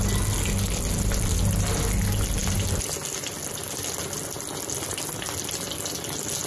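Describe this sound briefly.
Besan-coated bread slice deep-frying in hot oil in a kadhai.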